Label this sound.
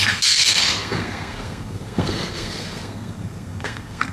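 spray can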